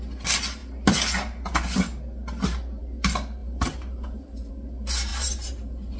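Scattered clinks and knocks of cookware and utensils at a soup pot on the stove as chopped vegetables are tipped in, the loudest knock about five and a half seconds in. A steady low hum runs underneath.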